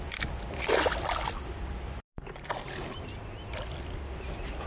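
A small cod splashing into shallow water as it is let go, two short splashes about half a second apart. Afterwards only faint water lapping and light reel handling.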